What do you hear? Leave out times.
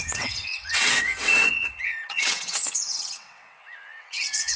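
Small birds chirping, over irregular sharp knocks and clicks.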